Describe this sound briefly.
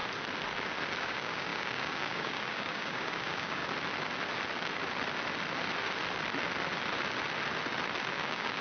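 Rain.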